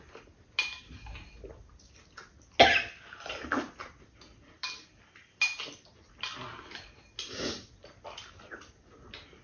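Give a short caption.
Tableware clinking during a meal: a spoon and chopsticks tapping and scraping against ceramic bowls and a pan. The clinks come in an irregular scatter, a few much sharper than the rest, some with a short ring.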